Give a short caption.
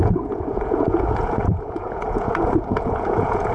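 Water sloshing and gurgling around a camera held underwater, rising and falling unevenly, with a few sharp clicks.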